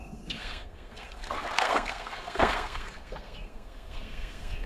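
Weddell seal underwater calls: high whistles that slide downward and short steady high tones. A loud rushing, splashing noise about two seconds in, lasting over a second.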